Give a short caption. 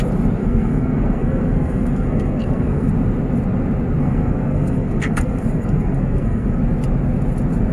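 Steady low road noise heard from inside a car moving at highway speed: a constant rumble of tyres and engine.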